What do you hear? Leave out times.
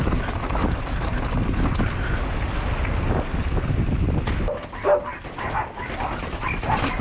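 Wind buffeting the camera microphone as a mountain bike rides at speed.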